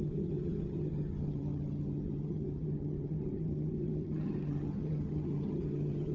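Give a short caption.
Honda CB650R's inline-four engine idling steadily through an aftermarket full exhaust system, warming up after a cold start. Not that loud at idle.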